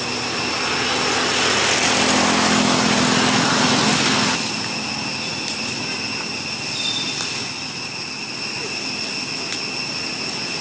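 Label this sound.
road traffic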